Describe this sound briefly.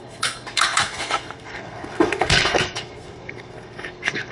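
Irregular sharp clicks and light metallic clinks as small hand tools, wires, a metal soldering jig and a soldering iron are picked up, tapped and set down on a workbench during soldering work.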